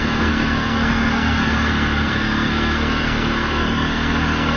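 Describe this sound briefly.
ATV engine running under way, heard close up from the quad's own rack.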